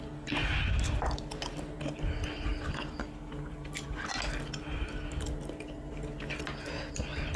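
Close-miked chewing of a mouthful of chicken noodles, with soft mouth sounds. There is a louder burst of noise about half a second in, a sharp click of cutlery a little after four seconds, and a few lighter clinks of a fork and spoon on the plate.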